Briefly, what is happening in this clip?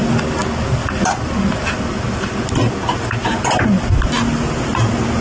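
Kitchen knife cutting tomatoes into wedges on a wooden cutting board: light, irregularly spaced knocks and clicks as the blade meets the board.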